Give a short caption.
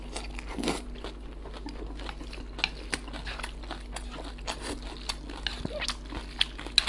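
Close-miked eating of stir-fried wide flat noodles through a clip-on microphone.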